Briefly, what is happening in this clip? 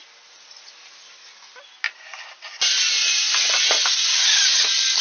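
Woodworking sounds at a bench: boards and tools knocked, scraped and rubbed on wood.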